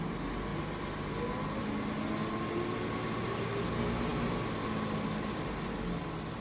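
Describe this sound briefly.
Volvo B10L bus's six-cylinder turbo diesel and five-speed ZF gearbox, heard from inside the cabin.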